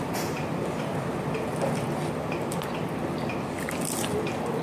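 A person eating rice with her fingers: wet squishing of rice soaked in vegetable-curry broth and chewing, with small scattered clicks over a steady hiss.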